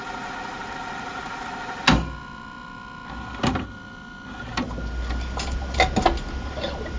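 Metal-on-metal clanks while the power head of a small Mercury outboard is unbolted and lifted off. A steady hum stops at one loud, sharp clank with a short ring about one and a half seconds in, followed by several lighter knocks and clinks of parts and tools.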